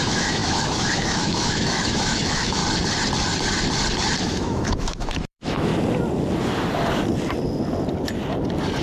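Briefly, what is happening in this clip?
Steady wind rushing over the microphone with the sea around a kayak.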